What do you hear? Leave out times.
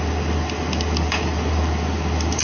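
Computer mouse clicking a few times.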